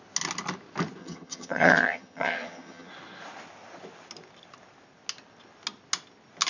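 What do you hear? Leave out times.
Socket ratchet clicking in rapid runs of strokes as it backs out the transmission fill bolt on a Chevy Volt.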